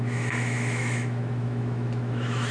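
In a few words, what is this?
exhale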